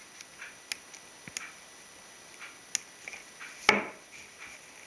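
Small scattered clicks and ticks of a beading needle against glass seed beads and the embroidery canvas during bead stitching, with one louder rasping rustle about three and a half seconds in.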